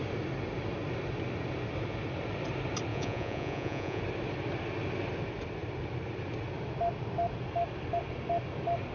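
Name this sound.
car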